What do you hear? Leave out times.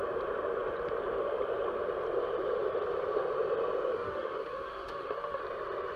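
Pool water heard with the microphone under the surface: a steady muffled hum.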